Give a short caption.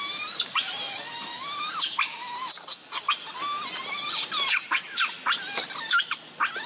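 Hungry baby macaque screaming and squealing. Long high wailing screams come first.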